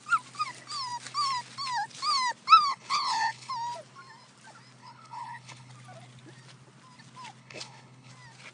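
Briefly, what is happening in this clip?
Brittany puppies whining and yipping as they play.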